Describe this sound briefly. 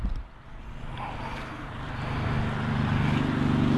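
A motor vehicle's engine running.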